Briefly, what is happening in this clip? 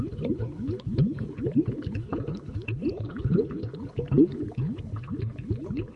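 Water at a rolling boil: a dense, irregular stream of low bubbles bursting and gurgling, with no let-up.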